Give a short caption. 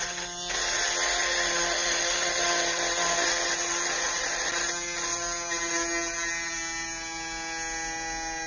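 Small homemade DC-motor drill with a brass collet chuck, whining at speed.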